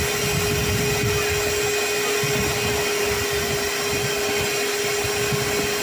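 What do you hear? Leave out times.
Eureka Forbes WDX2 wet and dry vacuum cleaner running steadily as it sucks water out of a plastic water tank through its hose.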